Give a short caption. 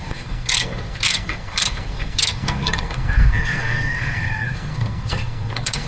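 Irregular metallic clinks and knocks of hand tools and brake parts being handled while a disc brake caliper is fitted during a brake pad replacement, over a steady low hum.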